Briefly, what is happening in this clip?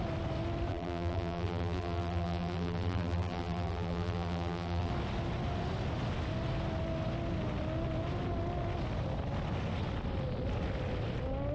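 BMW M3 rally car's engine at full throttle, loud.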